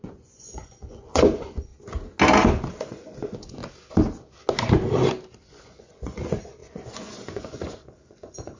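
Cardboard headset box being handled and opened: irregular scraping and rustling of the card flaps and packaging, broken by a few sharp knocks, the loudest about four seconds in.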